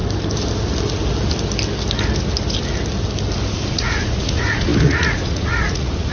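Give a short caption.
Outdoor field ambience: water running in a small irrigation channel over a steady low hum.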